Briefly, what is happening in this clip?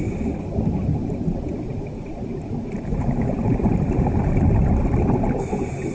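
Scuba diver breathing through a regulator underwater.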